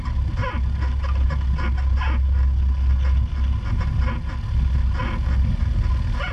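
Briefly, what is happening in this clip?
Piper Pacer's piston engine and propeller running steadily at taxi power while the ski-equipped plane slides over snow, with scattered short crackles over the engine sound.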